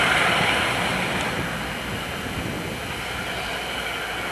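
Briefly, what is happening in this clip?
Road traffic.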